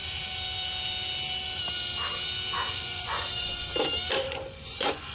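Three sharp knocks close together near the end, over a steady faint background hiss with a few thin high tones; three soft, evenly spaced blips come before them.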